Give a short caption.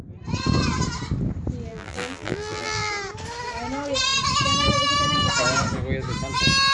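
A pen of young goat kids bleating, many calls overlapping, each a wavering cry.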